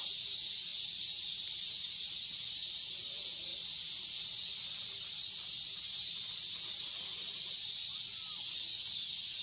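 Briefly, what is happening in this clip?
Steady high-pitched chorus of insects in the trees.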